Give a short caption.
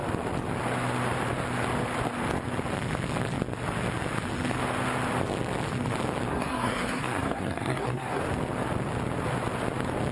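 Model airplane's motor and propeller running steadily in flight, heard from an onboard camera, with heavy wind rush over the bare microphone.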